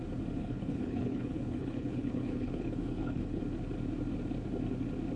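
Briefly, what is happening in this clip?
Fishing boat's engine running steadily while under way, a constant drone with wind and water noise.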